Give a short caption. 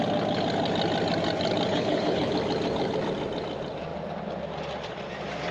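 Off-road vehicle engines running at a low crawl over rock, with a steady low firing rhythm.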